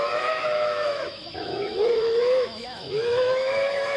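Wild boar squealing in distress while a tiger grips it: about three long, high calls, each a second or more, with short breaks between them.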